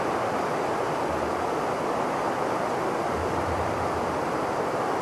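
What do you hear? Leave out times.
Strong storm wind blowing in a steady rush, with a low rumble swelling up now and then.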